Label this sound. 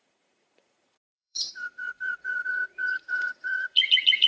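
bird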